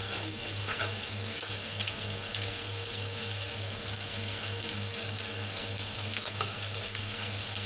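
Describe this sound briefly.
Mixed vegetables sizzling in a nonstick frying pan while a spatula stirs and tosses them.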